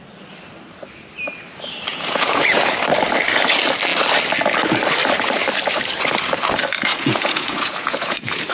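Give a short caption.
A bird repeats a short high call over quiet creekside background.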